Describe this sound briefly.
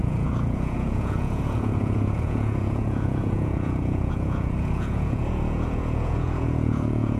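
KTM single-cylinder dirt bike engine running on a rocky trail, its pitch rising and falling as the throttle opens and closes, with a few faint knocks.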